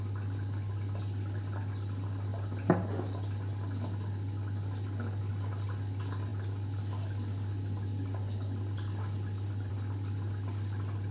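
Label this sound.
hum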